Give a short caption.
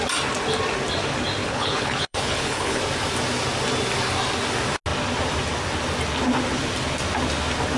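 Potato pakoras deep-frying in hot oil, with a steady sizzle. A metal slotted spoon clicks against the pan.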